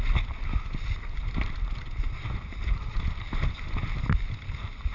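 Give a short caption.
Mountain bike rolling down rocky singletrack: tyres rumbling and crunching over stones while the bike rattles, with wind buffeting the microphone.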